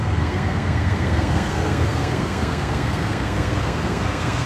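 Steady low background rumble with a noisy hiss above it, holding an even level throughout.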